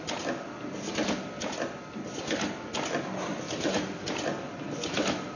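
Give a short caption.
Sunjin SM SC-2400 lipstick labeling machine running.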